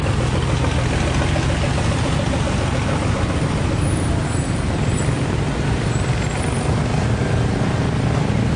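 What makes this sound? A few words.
road traffic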